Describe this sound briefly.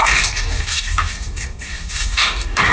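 Wet, rusty car-body sheet-metal pieces being lifted out of a citric-acid bath and handled: water dripping off them, with irregular rubbing and scraping on the metal and a few louder clatters.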